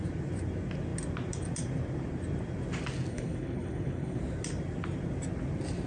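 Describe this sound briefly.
Light, irregular clicks and ticks of a small hex key and screws being started into the aluminium frame of a Planet Eclipse 170R paintball marker, over a low steady hum.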